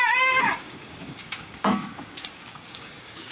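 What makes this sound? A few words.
child voice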